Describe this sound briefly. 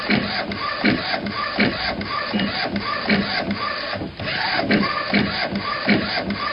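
Golf ball printing machine running: a steady, repeating mechanical clatter of clicks and knocks with short tonal whirs, going on without a break.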